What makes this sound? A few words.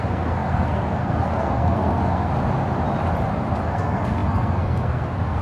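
crow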